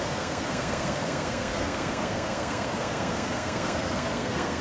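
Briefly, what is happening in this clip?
Sea surf breaking and churning against a rocky volcanic shore.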